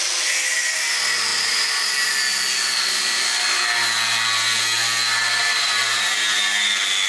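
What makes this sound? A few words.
angle grinder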